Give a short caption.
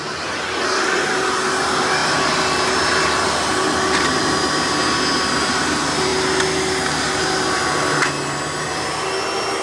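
Hoover Legacy WidePath upright vacuum running, its direct-air motor drawing through the hose and upholstery tool, with the suction note shifting as the tool is worked.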